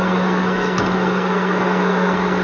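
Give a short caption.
Steady hum and hiss of a running blower.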